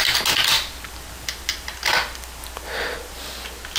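Computer keyboard keystrokes typing a command line: a quick run of several key taps in the first second, then a single stronger tap about two seconds in, and another tap near the end.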